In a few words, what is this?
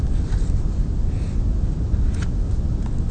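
paper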